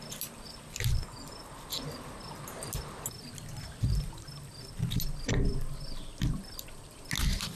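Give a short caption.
Hands and pliers working on a corroded toy tractor model.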